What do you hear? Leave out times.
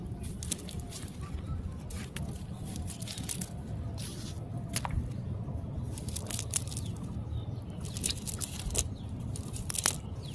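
Wet clicking, crackling and squelching as hands work slippery fish free of a nylon fishing net, over a steady low rumble.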